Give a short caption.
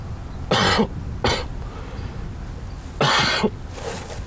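A man coughing in several short, harsh fits, some of them double coughs.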